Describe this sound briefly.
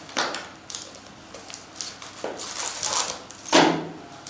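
Hands opening a cardboard hobby box of baseball cards and pulling out the foil-wrapped packs: a string of knocks and crinkly rustles.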